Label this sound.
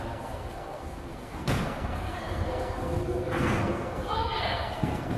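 ball kick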